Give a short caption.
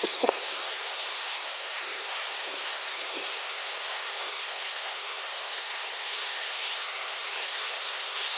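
Freezing rain falling: a steady, even hiss with a few faint ticks scattered through it.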